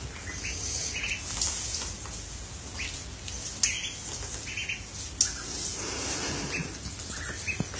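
Ducklings peeping faintly, a scattering of short, high chirps, with a few faint clicks among them.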